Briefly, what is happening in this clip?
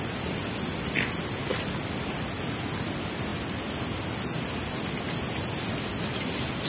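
Steady, high-pitched insect chorus: a continuous buzz held at two pitches without a break.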